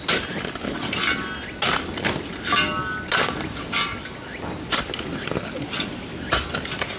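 A small hand tool chopping and scraping into stony soil, with sharp knocks about every one and a half seconds and fainter scrapes between them, as the mound's own earth is loosened for repair. Faint insects chirr steadily underneath.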